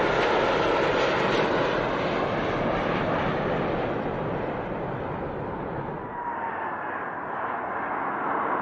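Jet engines of a Boeing 787 Dreamliner at takeoff thrust as it lifts off and climbs away: a loud, steady noise with a high whine that slowly falls in pitch. The sound thins about six and a half seconds in and swells again near the end.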